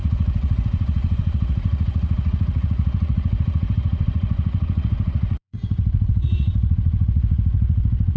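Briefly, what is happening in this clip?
TVS Ronin 225's single-cylinder engine idling steadily through its exhaust.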